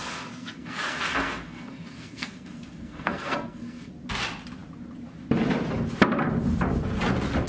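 Large lauan plywood sheet being slid out of a packed lumber rack: a series of scraping swishes as it rubs against the stacked boards, then louder wood-on-wood handling with a sharp knock about six seconds in.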